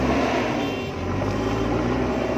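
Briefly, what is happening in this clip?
JCB backhoe loader's diesel engine running under load as the front bucket pushes soil and stones.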